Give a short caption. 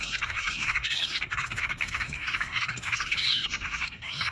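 A flock of yellow-vented bulbuls chattering and calling noisily over one another, many bubbly calls overlapping without a break: a busy bulbul lure call for drawing wild birds in.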